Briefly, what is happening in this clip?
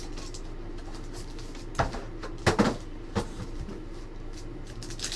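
Trading card packs and boxes handled on a table: scattered knocks and taps, a few louder thumps, and rustling.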